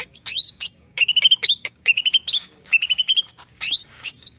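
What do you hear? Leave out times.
Male green leafbird (cucak ijo) singing.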